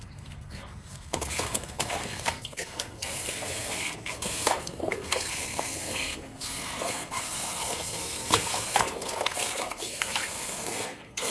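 Garden hose spray nozzle jetting water into a plastic paddling pool: a steady hiss with splashing, starting about a second in and dipping briefly near the end.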